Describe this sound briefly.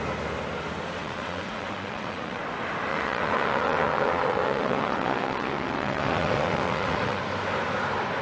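Passing traffic: a continuous wash of vehicle noise that swells and fades several times as vehicles go by, over a faint steady low hum.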